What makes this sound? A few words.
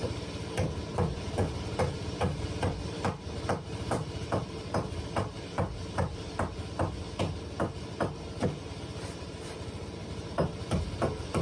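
hatchet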